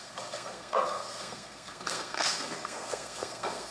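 A few short knocks and rustles from handling objects at a meeting table, over quiet room tone; the loudest two come close together about two seconds in.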